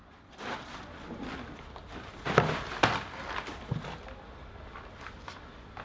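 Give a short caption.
Heavy slabs of solidified clay set down onto a heap of clay blocks.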